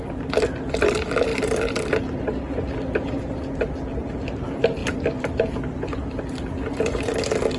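Hot milky eggnog base trickling from a ladle into a glass bowl of eggs while a silicone whisk stirs in the bowl, faint pouring and soft ticks, as the eggs are tempered. A faint steady hum runs underneath.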